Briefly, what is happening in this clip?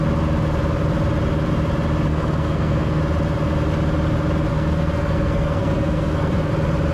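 Light airplane's piston engine and propeller droning steadily, heard from inside the small cabin.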